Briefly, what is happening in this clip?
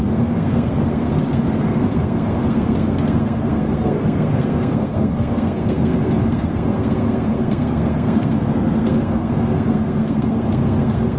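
DB Class 425 electric multiple unit running at steady speed, heard from the driver's cab: an even rolling noise with a steady hum and faint frequent clicks.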